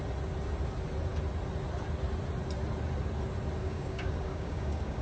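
Steady flight-deck noise of a Gulfstream G550 on approach to land: a dense low rumble of airflow and engines with a thin steady hum above it, and a couple of faint clicks.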